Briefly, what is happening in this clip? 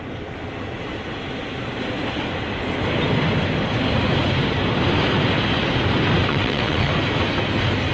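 KiwiRail diesel-hauled freight train approaching and passing.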